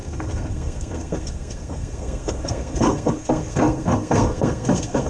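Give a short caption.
Aluminium boat rattling and clunking on its trailer while being towed over the road.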